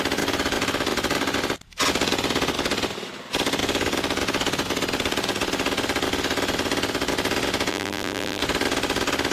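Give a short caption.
German MG34 machine gun firing long bursts of automatic fire, slowed to half speed.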